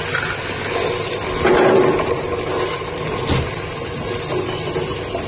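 Raw minced mutton sizzling in hot oil in an aluminium pressure cooker, with a wooden spatula scraping and stirring against the pot; the loudest scrape comes about two seconds in.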